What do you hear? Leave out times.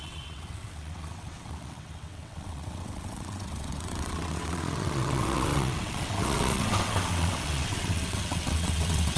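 Harley-Davidson Forty Eight's air-cooled V-twin with Screamin' Eagle exhaust, riding up and getting steadily louder as it closes in. It sends out a deep low rumble.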